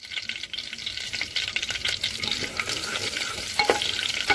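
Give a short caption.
Curry leaves and whole spices frying in hot oil in a pressure cooker, stirred with a wooden spatula.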